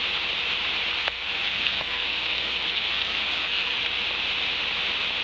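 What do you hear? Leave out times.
Steady hiss of rain falling on the nest and surrounding trees.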